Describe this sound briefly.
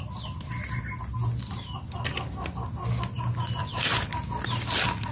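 Chickens clucking.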